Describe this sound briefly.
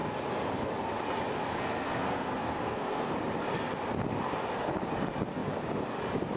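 Freight train of empty flat stake wagons rolling through at speed: a loud, steady rumble of steel wheels on rail.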